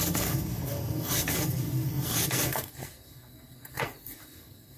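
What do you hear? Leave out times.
Knife cutting and chopping an onion on a wooden cutting board: a long run of irregular clicks, taps and scrapes of the blade against the board.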